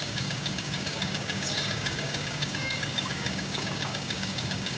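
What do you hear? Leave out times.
A small engine or motor running steadily with a low hum and a fast, fine knocking tick, with a few faint squeaks over it.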